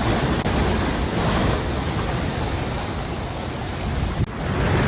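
Storm floodwater rushing and churning across a street, a steady loud rush of water. A brief knock about four and a half seconds in.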